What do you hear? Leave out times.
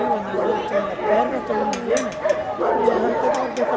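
Dogs barking repeatedly over people talking.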